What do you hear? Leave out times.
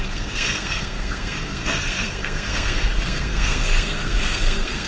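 Outboard motor on a small inflatable boat running steadily under way, a low even hum, with water splashing along the hull.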